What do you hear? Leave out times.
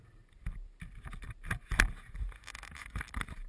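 Arctic Cat Sno Pro 500 snowmobile's two-stroke engine winding down.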